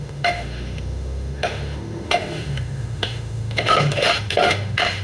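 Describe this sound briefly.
Rubber spatula scraping cheesecake batter out of a mixing bowl into a glass cake dish.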